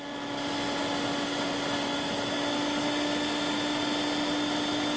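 Table-mounted router spinning a quarter-inch slot-cutting bit, running steadily with a constant hum as it cuts a slot into the inside face of a curved wooden apron.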